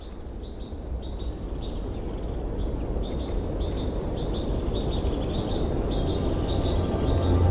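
Outdoor nature ambience fading in from silence and slowly growing louder: a steady wash of wind-like noise with rapid, repeated high-pitched chirping throughout.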